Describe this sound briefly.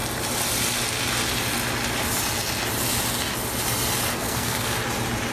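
Spatula stirring and scraping a wokful of shrimp fried rice in a nonstick wok, the rice hissing as it is tossed, in stretches over a steady low hum.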